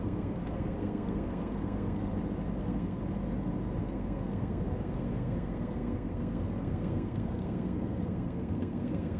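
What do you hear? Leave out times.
Engine and road rumble heard inside a moving vehicle's cabin.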